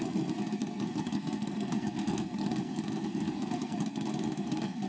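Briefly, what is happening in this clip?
Asphalt modified race car's V8 engine idling, loud and steady.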